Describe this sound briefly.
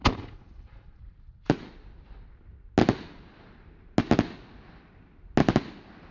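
Aerial firework shells bursting overhead.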